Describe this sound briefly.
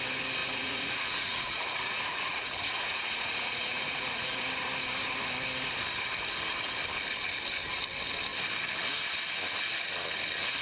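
Open-class 500cc micro sprint car's engine running hard, heard on board.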